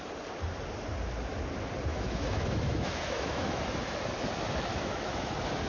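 Sea waves breaking and washing against shoreline rocks, one wave surging to its loudest about three seconds in. Wind buffets the microphone with a low rumble.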